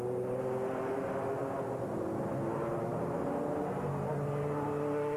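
Toyota GT-One race car's twin-turbo V8 running hard at high revs as it accelerates, its note climbing slowly and steadily in pitch.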